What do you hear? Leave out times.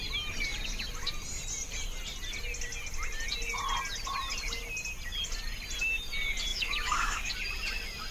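Small birds chirp faintly over an outdoor background.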